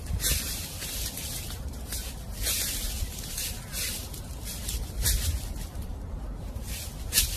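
Dry fallen autumn leaves crunching and rustling in short, crackly bursts about once a second, with a brief lull past the middle, over a low steady rumble of wind.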